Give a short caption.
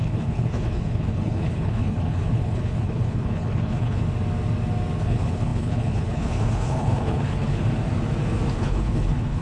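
Hitachi 350 long-reach excavator's diesel engine and hydraulics running steadily, heard from inside the cab as the boom and bucket are worked.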